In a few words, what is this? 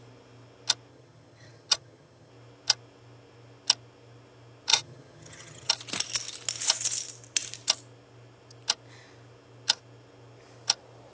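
wall clock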